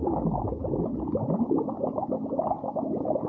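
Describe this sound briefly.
Continuous underwater bubbling, dull and muffled.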